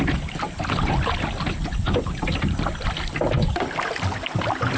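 Creek water splashing and lapping against the hull of an inflatable kayak as it moves down a shallow, flowing stretch, with many irregular small splashes and knocks.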